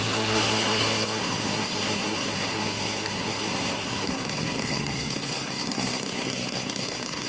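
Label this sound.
leaf blower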